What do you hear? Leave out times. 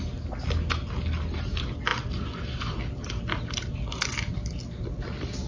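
Close crunching and chewing of deep-fried taro-and-shrimp fritters eaten in lettuce wraps, the crisp batter crackling with each bite.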